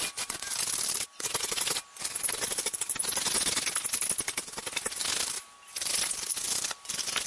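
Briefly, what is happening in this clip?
Quick repeated scraping strokes of hand-held abrasive paper rubbed on the aluminium cylinder block of a Kawasaki ER-5/EX500 twin, deburring an edge.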